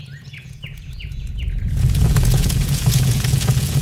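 Birds chirping in a quick series of short falling calls for about two seconds, then a low rumbling noise with scattered crackles swells up and holds, drowning them out.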